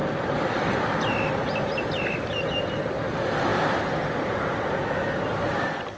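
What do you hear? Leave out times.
Waterside outdoor ambience.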